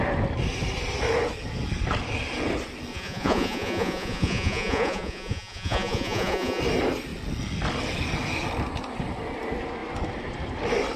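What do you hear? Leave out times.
Mountain bike being ridden along a dirt trail.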